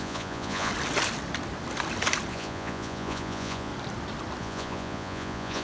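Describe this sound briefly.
Shallow river water running steadily.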